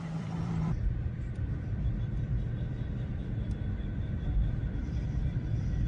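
Car driving on a highway, heard from inside the cabin: steady road and engine noise. A low hum drops out about half a second in, and an even rumble carries on.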